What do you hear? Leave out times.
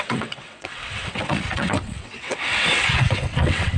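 Eating sounds close to the microphone: chewing with wet mouth clicks and smacks, and fingers scooping rice and salad from a plate, giving a series of short clicks and soft thuds.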